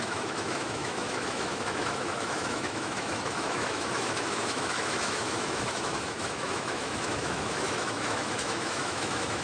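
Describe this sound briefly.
Steady rain falling on crops, grass and trees: a loud, even hiss without a break.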